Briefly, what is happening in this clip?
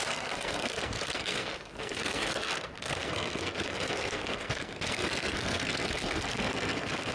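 Parchment paper crinkling and rustling as gloved hands roll a log of cookie dough inside it, in uneven surges with a few brief pauses.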